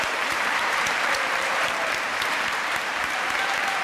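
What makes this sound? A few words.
audience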